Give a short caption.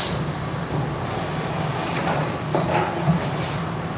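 Work sounds at a manual carousel screen printing press: scattered knocks and clatter of the press and shirts being handled over a steady low hum.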